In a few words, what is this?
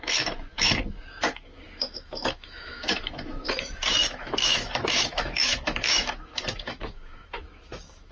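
ratchet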